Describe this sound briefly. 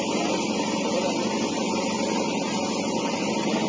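An engine running steadily, a constant drone that does not change.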